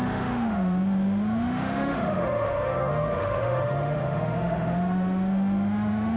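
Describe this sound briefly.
Chevrolet LM7 5.3-litre LS V8 in a Mazda FC RX-7, heard from inside the cabin, revving up and down over and over as the car is driven hard around the track.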